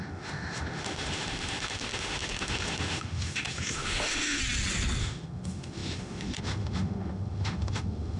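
Cast with a baitcasting reel. A click sounds just before the cast, then a rush of whirring about three and a half seconds in that falls steadily in pitch as the spool spins out line and slows. A single sharp click from the reel follows a couple of seconds later, then faint ticking.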